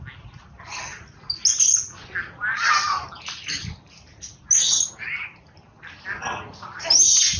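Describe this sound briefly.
Baby long-tailed macaque crying in short, high-pitched screams.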